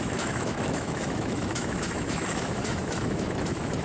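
Class 37 diesel locomotive's English Electric V12 engine running steadily under power on a moving train, with a thin steady high whistle over the rumble and wind buffeting the microphone.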